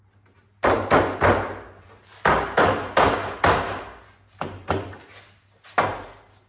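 About ten sharp wooden knocks in irregular clusters, each ringing out briefly, as the rails and stiles of a domino-jointed wooden door frame are knocked together by hand in a dry fit. The first knock comes after about a second and a half of quiet.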